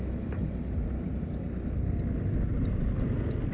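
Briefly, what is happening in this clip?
Honda Elite CH80 scooter's 80cc single-cylinder four-stroke engine running on the move, with wind rushing over the microphone.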